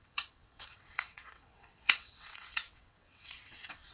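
Folded origami colour paper crinkling and crackling faintly as fingers push the flaps of a paper fortune teller into shape, with a few short sharp crackles and a soft rustle near the end.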